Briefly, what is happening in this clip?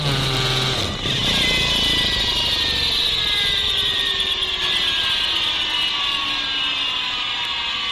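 Thunder Tiger Raptor 50 Titan nitro RC helicopter's engine and rotors, heard from a camera mounted on the helicopter. They run at a steady high pitch.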